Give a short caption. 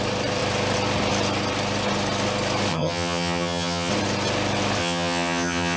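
Troy-Bilt XP lawn mower's 7.75 HP Briggs & Stratton OHV engine running steadily with the blade spinning.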